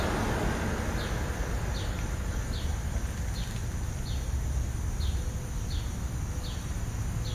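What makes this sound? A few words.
sparrow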